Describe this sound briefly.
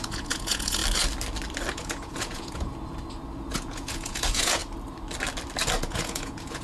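Plastic wrapping on a box and packs of trading cards being torn open and crinkled by hand: irregular crackling and rustling, with sharper tearing now and then.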